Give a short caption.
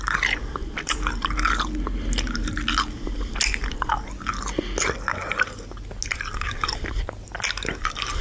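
Wet ASMR mouth sounds close to the microphone.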